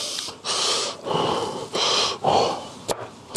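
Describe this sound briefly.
Meat cleaver chopping a stewed pork knuckle on a wooden cutting board.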